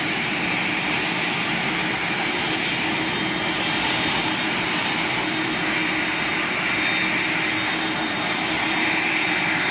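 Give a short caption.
McDonnell Douglas MD-11's three turbofan engines running at taxi power, a steady jet noise with a thin high whine that holds level.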